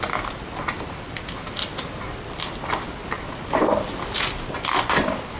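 Hands handling the rubber high-pressure hose on a Kränzle pressure washer's plastic hose reel: faint scattered clicks and rustles, with a few louder rubs and knocks about four and five seconds in.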